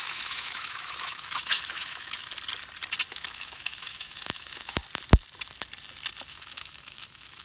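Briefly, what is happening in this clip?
Eggs sizzling in a small camping pot over a wood fire.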